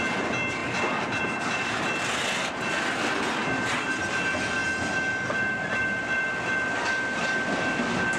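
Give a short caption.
Double-stack intermodal container train rolling past close by: a steady rumble and rattle of the well cars, with wheels clicking over the rail joints. A steady high-pitched ringing tone runs underneath.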